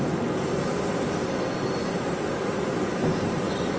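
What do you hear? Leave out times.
Train running slowly over curved station tracks and points, heard from the driver's cab: a steady rumble and hum.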